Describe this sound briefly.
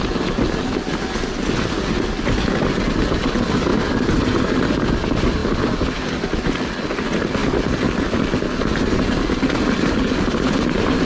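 Mountain bike riding over rough trail: a steady rumble from the tyres with constant clatter and rattling from the bike.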